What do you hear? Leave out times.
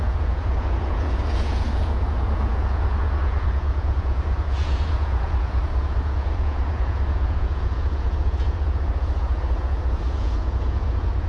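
Diesel locomotive engine running steadily with a loud, deep, pulsing rumble.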